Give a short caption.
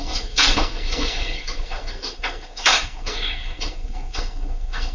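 Small screwdriver turning a small screw into the framework of a model bus: irregular light clicks and scrapes as the screw is worked in against stiff resistance.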